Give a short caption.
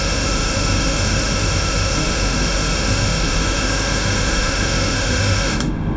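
Small DC-motor gear pump running with a steady, many-toned mechanical whine.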